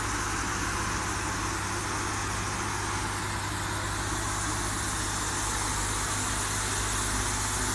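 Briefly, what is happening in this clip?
Truck-mounted vacuum road sweeper at work: its four-cylinder diesel auxiliary engine running steadily, driving the suction fan and the spinning side brush as it sweeps along the kerb. A constant low engine hum sits under a steady rushing hiss.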